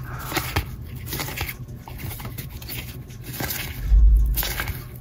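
1991 Upper Deck baseball cards being flipped one by one from one hand's stack to the other: soft slides and flicks of card stock. A dull low bump comes about four seconds in.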